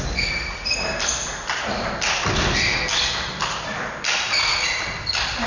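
Table tennis rally: the ball clicks sharply off rackets and table in quick alternation, with short bright pings. Low thuds of the players' footwork on the floor run under it.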